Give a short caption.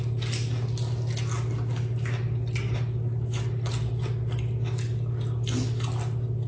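Close-miked chewing and biting of crispy fried chicken skin: many short, sharp crunches.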